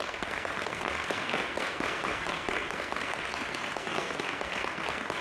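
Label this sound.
applause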